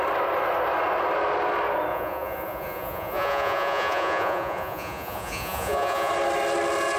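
Locomotive air horn sounding a chord of several steady notes in three long blasts, over the rumble of a passing train. The last blast is cut off abruptly near the end.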